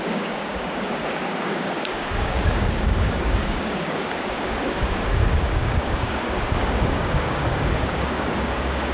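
Small river flowing, a steady hiss of running water. A low wind rumble on the microphone sets in about two seconds in.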